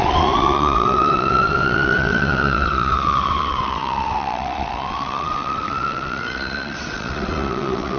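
Emergency vehicle siren in a slow wail, its pitch rising and falling twice over a few seconds each.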